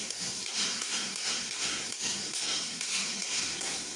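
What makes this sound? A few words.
hammer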